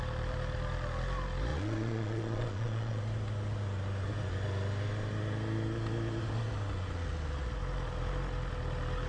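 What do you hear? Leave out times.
BMW S1000RR inline-four engine at low speed in heavy traffic. The revs rise and fall with short throttle openings.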